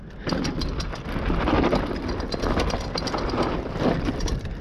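Lapierre mountain bike rolling fast down a loose, rocky trail. The tyres crunch over the stones and the bike rattles with many sharp clicks over the bumps, building up about half a second in.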